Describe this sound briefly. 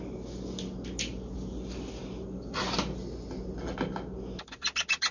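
A hand screwdriver drives a screw into the particleboard side panel of a flat-pack cart.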